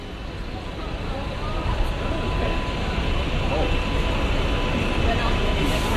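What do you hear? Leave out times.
City street ambience fading in from silence: road traffic with cars and buses, and the chatter of passing pedestrians.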